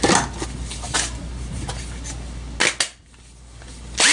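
Sharp plastic clicks as a DeWalt 14.4-volt battery pack is pulled from its charger and snapped into a cordless driver. Near the end the driver's motor spins up with a rising whine.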